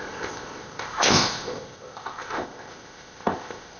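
A single sharp thump with a brief rustle about a second in, followed by a few soft taps of footsteps on the floor.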